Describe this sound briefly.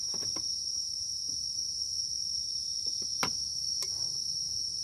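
Steady high-pitched chorus of crickets.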